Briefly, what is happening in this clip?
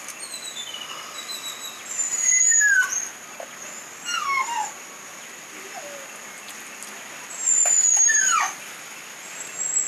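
A half coconut being scraped hard against a hand coconut grater over a clay pot.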